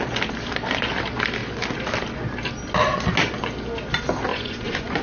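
Plastic bag of brown sugar crinkling and rustling as it is handled, with small scattered clicks and two sharper knocks about two and a half and three seconds in.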